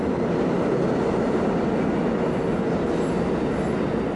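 R32 "Brightliner" subway train pulling out of the station, a steady rumble and rattle of steel wheels on the rails, with faint high wheel squeals about three seconds in.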